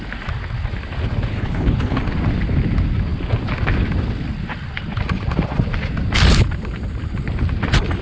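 Mountain bike riding fast over a dirt forest trail, with wind rushing over the microphone, a low tyre rumble and many small rattles and clicks from the bike. About two-thirds in there is a loud knock, and a second sharp one follows about a second and a half later, as the bike hits bumps.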